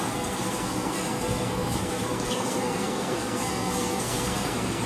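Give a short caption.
A steady low hum holding several constant tones, with a few faint clicks over it.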